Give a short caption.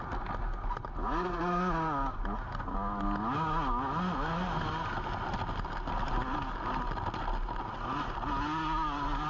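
Yamaha YZ125 single-cylinder two-stroke dirt bike engine revving up and down under load, its pitch rising and falling again and again as the throttle is worked.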